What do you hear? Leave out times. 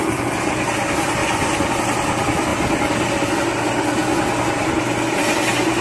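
Steady hum of a 1970s Carousel International train kiddie ride's electric drive motor running.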